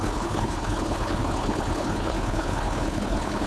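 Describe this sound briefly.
An engine starting.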